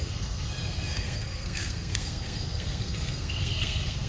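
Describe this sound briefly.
Outdoor forest ambience: short, high bird chirps scattered over a steady low rumble, with a few sharp clicks.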